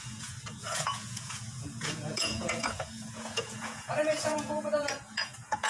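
Metal clicks and clinks from a long-handled wrench being worked on a bolt in a truck's engine bay, with short scrapes of the tool against the engine.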